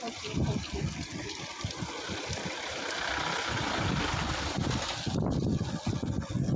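Wind buffeting the microphone in uneven low rumbling gusts, growing stronger about five seconds in.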